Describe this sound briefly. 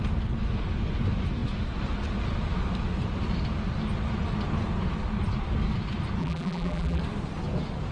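Steady wind buffeting a bicycle-mounted camera's microphone while riding, with the tyre rumbling over asphalt.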